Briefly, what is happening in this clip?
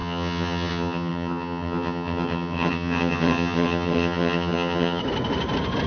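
Alco S2 switcher's turbocharged six-cylinder 539T diesel running rough just after a cold start.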